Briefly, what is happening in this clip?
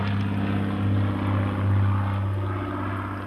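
Airplane engine droning steadily overhead, gradually fading away.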